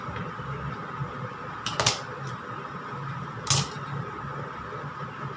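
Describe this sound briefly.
A steel ruler and a detail pen knife being laid down on a cutting mat.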